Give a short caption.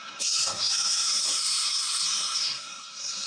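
Syil X7 CNC milling machine's spindle running with a steady whine while cutting the part under flood coolant.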